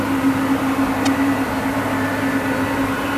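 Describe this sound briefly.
Jet engines of a Boeing 777-200 airliner at low thrust as it rolls slowly on the runway.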